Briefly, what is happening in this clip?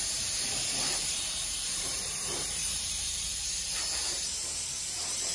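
Compressed-air blow gun hissing loudly as it blows dust out of a car's engine bay, in long blasts with brief breaks between them.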